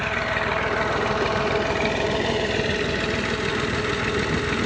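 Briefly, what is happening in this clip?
Massey Ferguson 240 tractor's three-cylinder diesel engine running steadily while it drives a PTO water pump. Water gushes from the pump's outlet pipe as floodwater is pumped out of a field.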